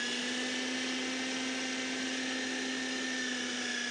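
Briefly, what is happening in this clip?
Electric meat grinder grinding fresh coriander, with a loud motor whine.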